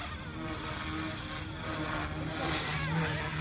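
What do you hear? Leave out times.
Goosky S2 Legend mini RC helicopter hovering and manoeuvring, its electric motor and rotor blades whirring with a steady low drone that swells and fades as it moves. Its throttle curve is turned down to 65%, so the rotor runs at reduced head speed. Distant voices call out in the background.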